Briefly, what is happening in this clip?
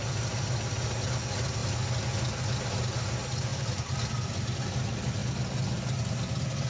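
Newly built 350 small-block Chevrolet V8 with four-bolt mains, still in break-in, running steadily at idle.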